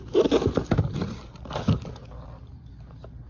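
Corrugated cardboard shipping box being handled and scraped, with a cluster of sharp knocks and scrapes about half a second in, another just past the middle, then softer rustling.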